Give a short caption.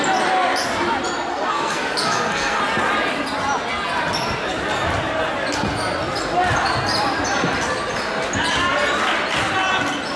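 Basketball dribbling on a hardwood gym floor during live play, amid crowd chatter and shouts echoing in a large gym.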